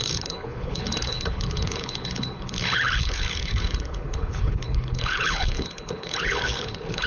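Spinning fishing reel being cranked to bring in a hooked fish, a rapid mechanical clicking and whirring from its gears.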